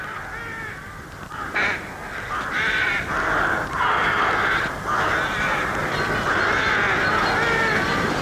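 A flock of crows cawing, many calls overlapping. After a sudden sharp sound about one and a half seconds in, the cawing grows louder and denser.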